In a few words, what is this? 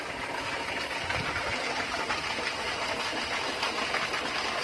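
gushing water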